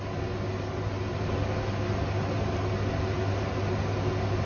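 Steady whirring of a kitchen fan with a low electrical hum underneath.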